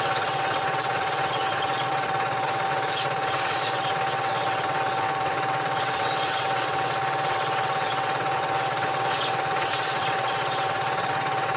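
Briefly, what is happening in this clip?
Cine film projector running.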